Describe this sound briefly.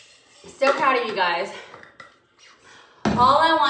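A woman's voice talking and calling out in bursts.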